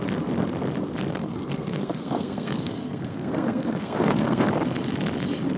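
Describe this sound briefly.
Steady rush of wind over the microphone during a fast road-bike descent, with brief louder gusts now and then.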